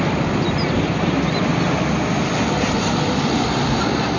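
Hino tanker truck's diesel engine running as the truck drives along the road, a steady rumble mixed with road and wind noise.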